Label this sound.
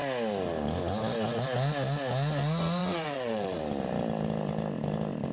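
chainsaw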